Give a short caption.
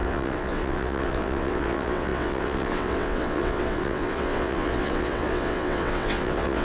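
Steady rolling noise of a Tern HSD bicycle ridden along a paved path, tyre rumble mixed with wind on the microphone.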